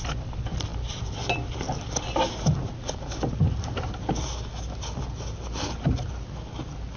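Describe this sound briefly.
Gloved hands twisting electrical wires together and fitting plastic wire nuts: scattered small clicks, taps and rustles, over a low steady hum.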